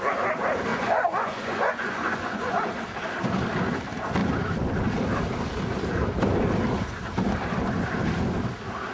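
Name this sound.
sled dogs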